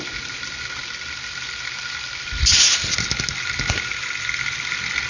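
Small 3D-printed pulse motor spinning slowly on a very low 1.9-volt supply, giving a faint steady hiss with a thin high tone. A brief burst of noise about two and a half seconds in and a click near the end.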